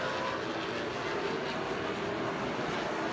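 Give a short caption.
A pack of late model stock car V8 engines running laps around an oval, a dense overlapping engine roar.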